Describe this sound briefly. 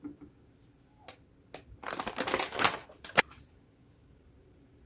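Hands working dry food: a few light clicks.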